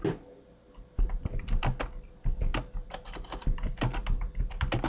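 Typing on a computer keyboard: a quick, irregular run of key clicks that starts about a second in, after a single click near the start.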